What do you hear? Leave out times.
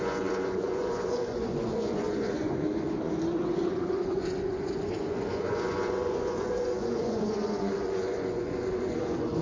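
Field of Late Model stock cars racing around a short oval, their V8 engines running flat out in a continuous drone whose pitch rises and falls in slow waves as the cars go down the straights and through the turns.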